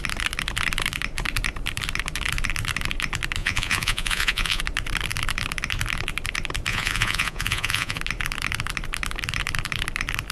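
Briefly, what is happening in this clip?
Typing on a Zoom65 EE V2 mechanical keyboard.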